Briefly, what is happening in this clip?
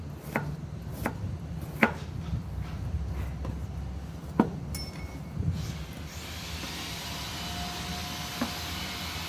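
Chef's knife slicing an onion on a plastic cutting board.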